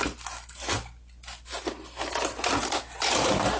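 Small plastic VHS clamshell case being opened and the cassette lifted out: a scatter of plastic clicks and crackles, the loudest cluster a little past three seconds in.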